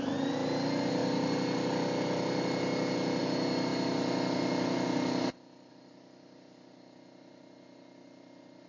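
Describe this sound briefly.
Fortress 27-gallon oil-free air compressor starting up with an empty tank.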